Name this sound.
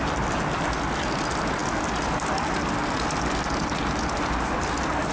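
vehicle engine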